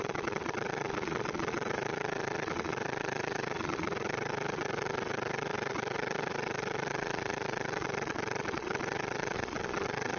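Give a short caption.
Racing go-kart's single-cylinder four-stroke clone engine running hard under the onboard camera.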